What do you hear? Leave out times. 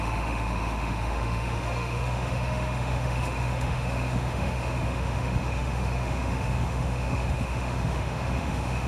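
Diesel locomotive engine running steadily as the train pulls away and gathers speed.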